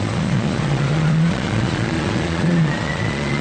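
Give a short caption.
Lexus GS F's 5.0-litre V8, heard through its JoeZ cat-back exhaust, making a wide-open-throttle pull on a chassis dyno. A thin whine climbs steadily in pitch as the rollers and tyres gain speed. The engine note holds fairly steady.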